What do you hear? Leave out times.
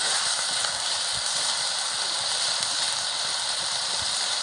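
Chicken pieces sizzling as they fry in a clay pot over a wood fire, stirred with a bamboo stick.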